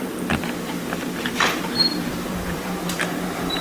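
A few faint knocks and clicks of a handheld camera being moved, over a low steady hum in a quiet room.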